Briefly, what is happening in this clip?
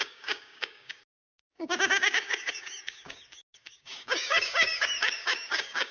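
Laughter in quick, pulsing runs of 'ha' sounds.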